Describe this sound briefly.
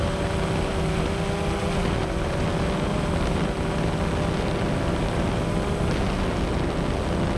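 Camera drone's motors and propellers whirring steadily, a loud buzzing hum with several held pitches that drift slightly as the motors change speed.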